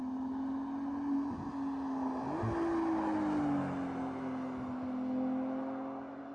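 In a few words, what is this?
car engine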